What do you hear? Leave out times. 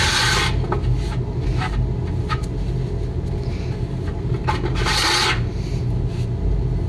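A towel damp with lacquer thinner rubbed over a stainless steel wheel cover, wiping excess trim-black paint off the raised parts.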